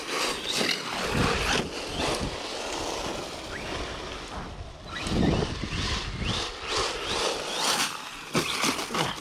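Brushless electric RC monster truck (Arrma Mojave 4S on a 5S battery) being driven hard, its motor whining up and down in pitch as the throttle is pinned and released, with tyre noise. The loudest bursts come about one and a half seconds in and midway, and there are a few sharp knocks near the end.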